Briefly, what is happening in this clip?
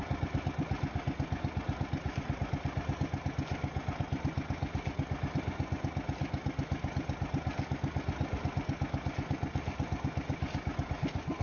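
Small fishing boat's engine running steadily at low speed, an even, rapid beat.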